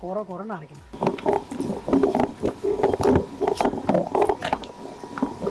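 Hand-turned stone grinder (aattukal) working wet idli batter: a rough, choppy run of stone grinding and batter squelching that starts about a second in, after a brief bit of voice.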